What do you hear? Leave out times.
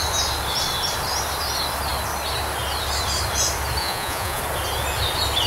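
Small birds chirping in short, high calls over a steady low rumble.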